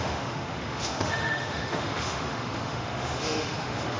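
Scuffing and rustling of two grapplers rolling on foam mats over steady room noise, with a sharp knock about a second in.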